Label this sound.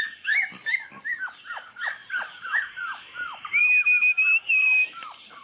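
puppies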